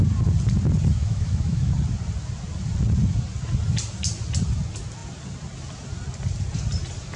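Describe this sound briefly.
Low, uneven rumble of wind on the microphone, swelling and fading.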